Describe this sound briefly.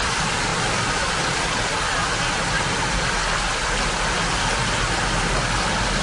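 Water rushing steadily over a small river weir.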